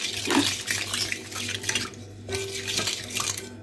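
A metal spoon stirring milk and flour in a glass bowl, with irregular light clinks and scrapes against the glass and a brief lull a little past halfway.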